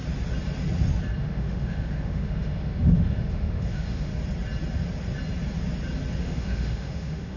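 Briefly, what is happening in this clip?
Passenger train coach rolling at speed, heard from inside: a steady low rumble of wheels on rail.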